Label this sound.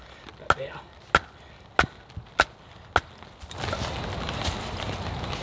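batoning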